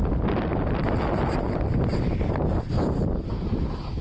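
Heavy wind buffeting the microphone while descending a groomed ski slope at speed, with a shifting hiss and scrape of edges sliding over packed snow.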